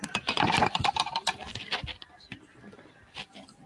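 Scattered sharp clicks and rustles with faint, low voices in the first two seconds, then near quiet apart from a couple of clicks near the end.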